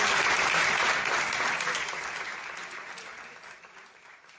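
Audience applauding, a dense patter of clapping that fades out steadily over the last few seconds to near silence.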